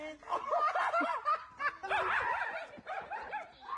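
Several people laughing and snickering, with a few words mixed in.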